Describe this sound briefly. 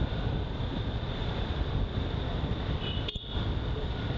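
Motorcycle riding through dense traffic: a steady low rumble of engine and road, with vehicle horns honking over it several times.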